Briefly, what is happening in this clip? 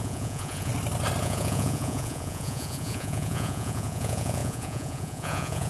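Harley-Davidson Street Bob's air-cooled V-twin running at low revs as the bike crawls over a rough stony track, with rattles and clatter from the bumps.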